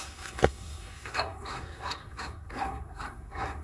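A few sharp metal clicks as the tool comes off, then a wheel nut being spun back off a newly fitted wheel stud by hand, its threads rasping in short strokes about three times a second.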